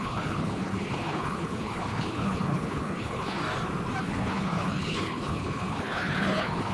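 A swan goose bathing in a shallow pool, dipping its head and splashing water over its back in repeated splashes. Birds call in the background.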